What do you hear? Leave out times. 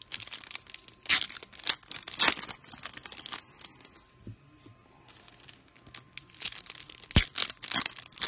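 Foil trading-card pack wrappers being torn open and crinkled in repeated bursts, with quieter gaps between.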